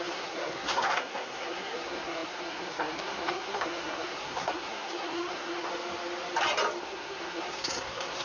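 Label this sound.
metal parts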